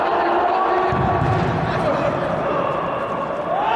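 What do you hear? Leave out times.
Indoor futsal match sound: ball kicks and thuds on the court under voices in a large hall.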